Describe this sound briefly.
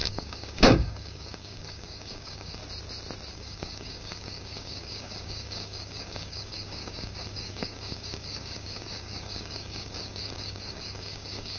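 Steady chirring of insects throughout.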